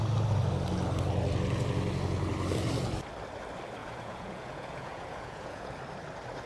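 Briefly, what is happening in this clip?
Steady outdoor noise of traffic and wind.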